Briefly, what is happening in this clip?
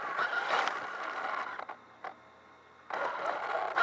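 Kyosho Inferno VE electric RC buggy driving over grass, heard from close by: the brushless motor and drivetrain whine, with rough surging noise as it runs and bounces over the turf.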